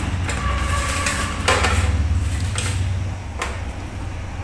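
A halved watermelon being handled over a steel tray: a few light knocks and rustles, the clearest about one and a half seconds in, over a steady low hum.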